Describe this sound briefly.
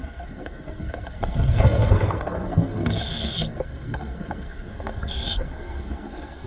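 Scuba diver breathing through a regulator underwater.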